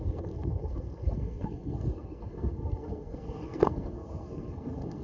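Small fishing boat at sea: wind buffeting the microphone over the wash of water around the hull, with one short knock just before four seconds in.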